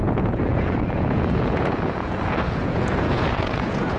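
Wind rushing over an action camera's microphone as a Santa Cruz Bullit mountain bike rides down a dirt trail, with tyre noise and frequent rattling knocks from the bike over the bumps.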